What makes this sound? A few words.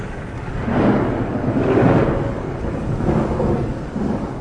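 thunder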